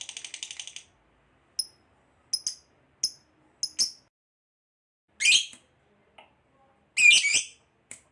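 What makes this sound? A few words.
lovebird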